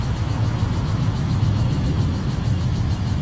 Zhonghua Rd., Hualien City - under the trees
under the trees, Traffic Sound, Cicadas sound, Fighter flying through, Train traveling through
Zoom H2n MS+XY
Hualien County, Taiwan, 29 August 2014